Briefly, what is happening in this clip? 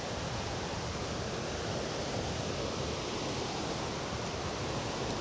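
Steady, loud rushing noise with no distinct events.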